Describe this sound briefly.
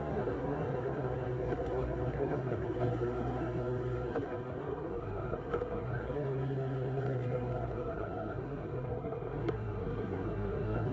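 Kawasaki inline-four sport-touring motorcycle engine heard on board while riding: a steady engine note.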